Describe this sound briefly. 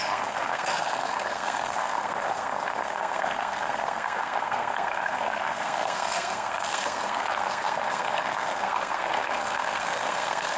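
Broth boiling hard in a stainless steel saucepan, a steady bubbling hiss.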